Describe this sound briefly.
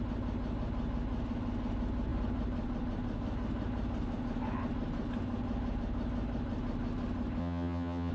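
Outrigger boat's engine running steadily at an unchanging speed, a constant drone with a strong low hum, with a few faint clicks.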